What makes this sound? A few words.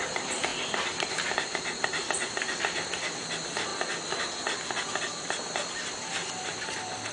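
adhesive tape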